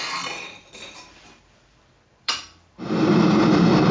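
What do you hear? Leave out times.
A few short scrapes and clinks of a firebrick being set at a forge opening.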